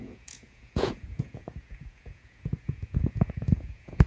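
Small plastic model-kit parts being handled and set down on a marble tabletop: a scatter of light, irregular clicks and taps, with louder knocks about a second in and near the end.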